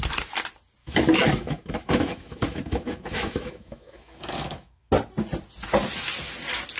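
Foil-wrapped trading-card packs being shuffled and set down on a table by gloved hands: a string of short crinkles, taps and clicks, with a longer crinkly rustle near the end. The sound cuts out to silence twice, briefly.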